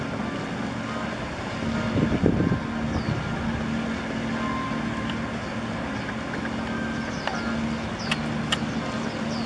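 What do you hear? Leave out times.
Steady low engine drone over a background of traffic-like noise.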